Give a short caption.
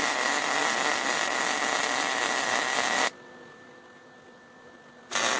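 MIG welding arc running a bead down a sheet-steel seam.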